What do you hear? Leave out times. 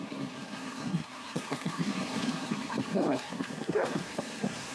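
Skate wheels rolling over paving stones, clattering irregularly at the joints.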